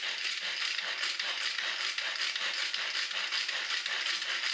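Pull-cord manual food chopper worked by hand: the cord pulled again and again spins the blades inside the plastic bowl, giving a continuous fast rattling as they chop onion pieces.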